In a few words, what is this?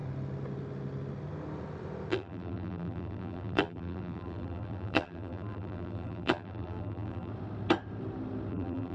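fifth wheel coupling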